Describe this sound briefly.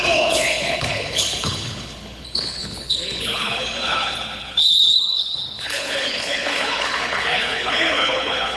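Basketball bouncing on a hardwood gym floor in a large echoing hall.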